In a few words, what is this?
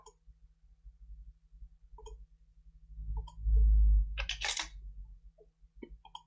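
mouse click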